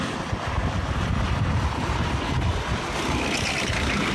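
Go-kart engines running as karts drive round the track, with wind rumbling on the microphone. A brief higher, louder noise comes about three seconds in, as the nearer kart passes close by.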